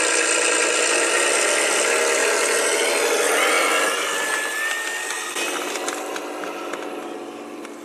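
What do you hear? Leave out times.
Engine-sound module in an electric-converted P-51 Mustang model, playing a simulated piston aircraft engine through a small onboard speaker over the E-flite 110 electric motor and propeller.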